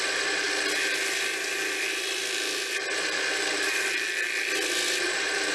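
Lathe spinning a sanding disc with a steady whir, while a small wooden pyramid-shaped block is pressed against the abrasive, giving a rough sanding rasp that swells in spells, loudest about three and a half seconds in.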